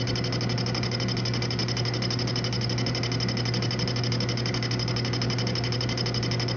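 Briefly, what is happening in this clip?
Milling machine running with a carbide boring bar in a boring head cutting a radius into a bronze bar.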